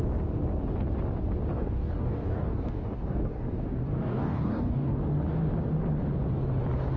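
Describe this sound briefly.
Steady rush of wind over a camera mounted on the hood of a moving black Dodge Charger.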